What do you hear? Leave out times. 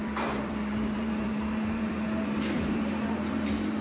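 A steady low hum runs throughout, broken by a few sharp knocks and clinks of steel kitchenware on a counter.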